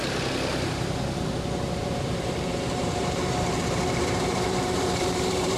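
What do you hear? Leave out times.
Vintage tractor engines on a run driving past one after another. A grey Ferguson-type tractor's engine, with a car following, grows louder as it approaches and passes.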